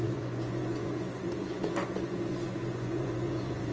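Steady low motor hum, with a light tap about two seconds in.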